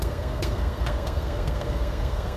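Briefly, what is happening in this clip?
Steady low rumble with a constant faint hum, like an engine running nearby, and a few sharp clicks.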